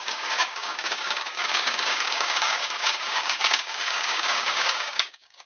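Inflated 260 latex modelling balloons being pressed, rubbed and squeezed together by hand, a dense crackly rubbing and squeaking. It cuts off abruptly with a click a little after five seconds in, leaving a moment of near silence.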